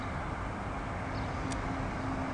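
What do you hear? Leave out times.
Distant jet engines of a Boeing 777 airliner running on the runway, heard as a steady, even noise.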